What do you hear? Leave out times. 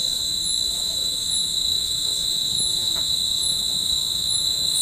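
Night-time crickets trilling in a steady, unbroken high drone.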